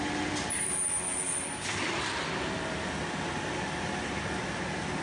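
Steady machinery noise of a plastic pipe production line running. A thin high whine sounds for about a second, starting just under a second in, and a short hiss comes about two seconds in.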